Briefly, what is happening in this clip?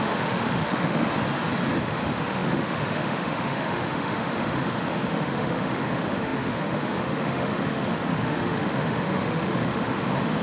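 Heavy sea surf breaking around rocks, a steady rush of noise that swells slightly now and then, with wind on the microphone.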